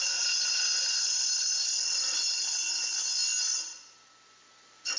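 Bench grinder running with a steady high whine and hiss as the burred ends of galvanized steel conduit are ground. About four seconds in the sound falls away for roughly a second, then comes back sharply.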